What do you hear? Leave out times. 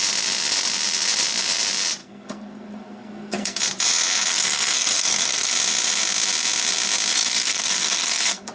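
Electric arc welding of a steel pipe onto a steel plate.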